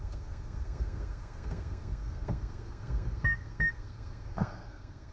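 Blaupunkt in-dash six-disc CD changer giving two short high beeps about three and a half seconds in, as it readies to take the next disc. A few light clicks sound around them, and a knock follows about a second later, over a low steady rumble.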